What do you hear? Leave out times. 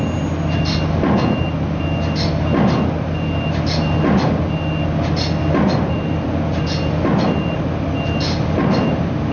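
Bruce SGH-1815 hydraulic impact hammer driving an 800 mm concrete PHC pile.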